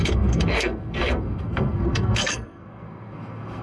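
Steel suspension bracket and clamp parts being handled and fitted against a leaf spring, clinking and scraping. A string of irregularly spaced clicks and scrapes stops about two and a half seconds in.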